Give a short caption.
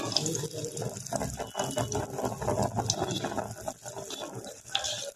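Malpua batter deep-frying in hot rice bran oil in a kadai: a steady crackling sizzle of bubbling oil.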